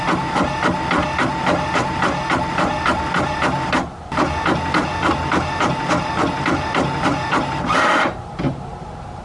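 HP Envy 5010 inkjet printer printing, its print head shuttling in a steady rhythm of about four strokes a second, with a short pause about three and a half seconds in. About seven and a half seconds in there is a brief, louder rushing sound, and then the printer goes quiet.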